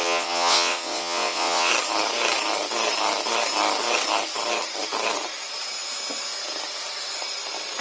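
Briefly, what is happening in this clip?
Miyako electric hand mixer running, a steady motor whine with its wire beaters whisking and scraping through thick cake batter in a plastic bowl.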